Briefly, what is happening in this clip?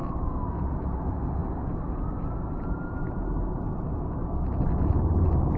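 Car driving slowly, heard from inside the cabin: a steady low rumble of engine and tyres on the road, with scattered clicks and rattles.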